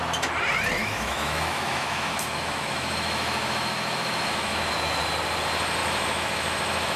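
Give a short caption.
Budd RDC rail diesel car's two original underfloor diesel engines running steadily at close range.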